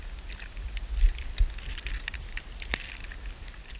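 Wind buffeting a handheld camera's microphone as a steady low rumble, with scattered small clicks and crackles and one sharper click about three seconds in.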